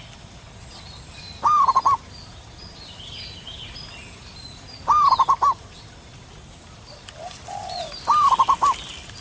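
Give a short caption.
Zebra dove (perkutut) cooing.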